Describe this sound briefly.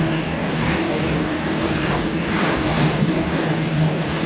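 Freight train's hopper wagons rolling past at speed: a steady rumble of steel wheels on rail with a low hum, and a few sharper clicks as wheels cross rail joints.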